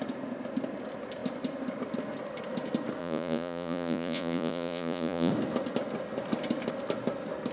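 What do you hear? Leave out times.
Commercial planetary stand mixer running with a steady hum and a busy clatter of small clicks as its flat beater works a stiff chocolate bar dough.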